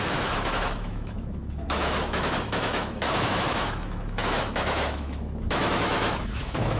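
Sustained automatic fire from Kalashnikov-type assault rifles: about five long bursts, each a rapid stream of shots, with short breaks between them.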